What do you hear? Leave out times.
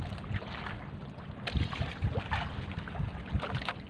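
Small fishing boat at sea: a steady low engine drone under wind buffeting the microphone, with choppy waves slapping and splashing against the hull now and then.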